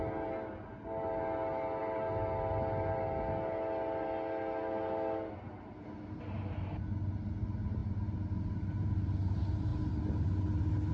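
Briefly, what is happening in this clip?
Freight locomotive's five-chime Nathan K5LA air horn sounding a chord in long blasts.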